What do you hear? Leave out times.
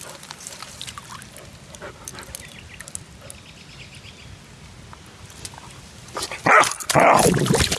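Young German Shepherd puppy "bubble barking", barking with his muzzle in pond water.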